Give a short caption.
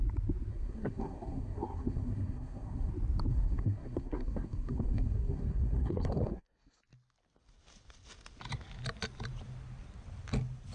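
Stream water heard from below the surface by a camera held underwater: a muffled low rumble and gurgle of the current with scattered clicks.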